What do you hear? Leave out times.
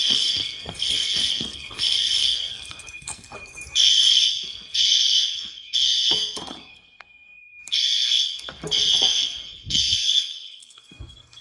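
System Sensor L-series fire alarm horns sounding the temporal-3 evacuation pattern.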